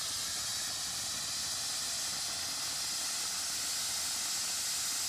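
Large anar (flower-pot fountain firework) burning, spraying a tall fountain of sparks with a loud, steady hiss.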